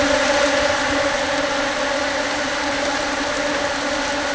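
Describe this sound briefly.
Many Japanese honey bees buzzing loudly and steadily in flight around a bee ball that has engulfed a giant hornet queen, the excited wing hum of a colony in a defensive balling attack.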